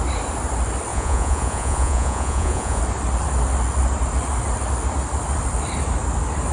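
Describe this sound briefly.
Insects trilling steadily in a high pitch, over a low rumble.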